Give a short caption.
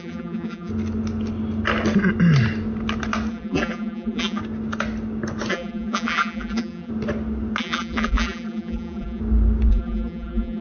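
Small plastic-and-metal clicks, taps and a scrape from handling a Texas Instruments TI-83 graphing calculator as AAA batteries are fitted into its battery compartment.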